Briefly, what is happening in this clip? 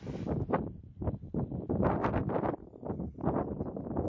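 Wind buffeting the microphone in irregular gusts. The V6 of a 2003 Ford Escape can be heard faintly underneath as the SUV works its way up a snowy slope.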